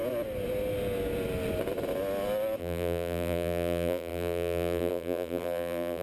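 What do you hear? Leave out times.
1986 Honda ATC250R three-wheeler's two-stroke single-cylinder engine being ridden hard, its pitch climbing and dropping again and again with throttle and gear changes. It runs well.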